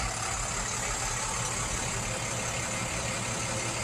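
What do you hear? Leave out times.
International crash truck's engine idling steadily, heard close up beside the truck.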